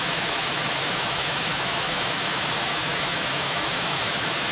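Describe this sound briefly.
Steady, even hiss of static, brightest in the high range, with nothing rising above it.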